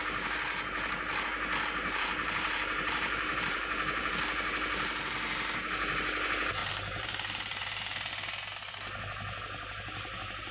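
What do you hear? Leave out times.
Excavator's diesel engine running under a steady loud hiss.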